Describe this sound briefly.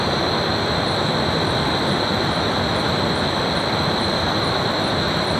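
Crickets trilling steadily.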